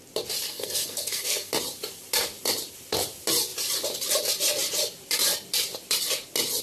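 Slotted steel spatula scraping and clinking against a metal wok, stirring gram flour and semolina as they roast in oil. The strokes start about half a second in and come roughly twice a second.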